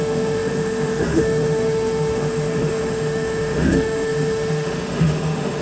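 Laser cutter running as it cuts plywood: a steady mechanical hum with a constant mid-pitched tone. The tone breaks off briefly with soft ticks about three times as the head moves between cuts.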